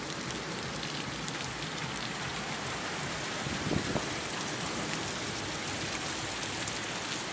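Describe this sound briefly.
Rainstorm: heavy rain pouring down steadily, with a few sharp clicks of drops or splashes hitting nearby.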